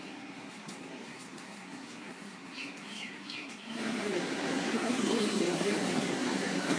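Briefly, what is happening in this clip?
Birds chirping in short, falling calls over a quiet street.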